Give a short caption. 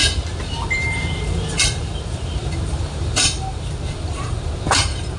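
A metal digging tool striking hard ground in slow, steady strokes.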